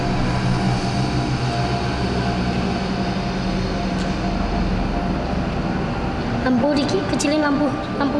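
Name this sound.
drone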